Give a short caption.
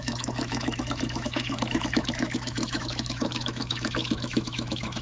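Water pouring from a plastic bottle into the empty plastic reservoir of a countertop ice maker.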